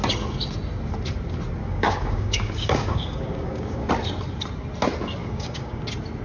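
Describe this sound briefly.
Tennis rally on a hard court.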